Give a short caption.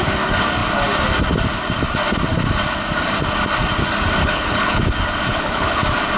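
Team Associated RC10B6.1D electric 1/10 buggy with an 8.5T brushless motor running laps on a dirt track, heard from a distance over a steady hum.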